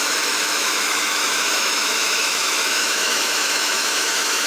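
Handheld hair dryer blowing steadily on its hot setting into hair wound on a round brush.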